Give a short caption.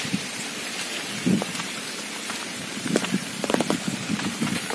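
Steady monsoon rain falling, an even hiss dotted with sharper drop taps.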